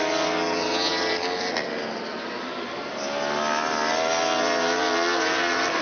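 Racing superbike engines at high revs as motorcycles go through a corner. The engine note dips about two and a half seconds in, then climbs again as they accelerate.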